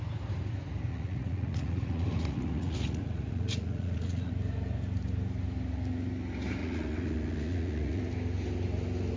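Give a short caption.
Motor vehicle traffic on a nearby road.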